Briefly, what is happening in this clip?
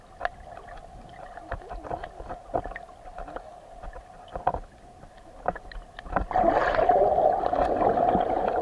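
Muffled sound of water heard through an underwater camera.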